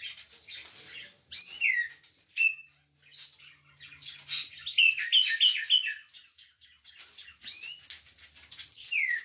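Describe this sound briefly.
Tropical mockingbird singing.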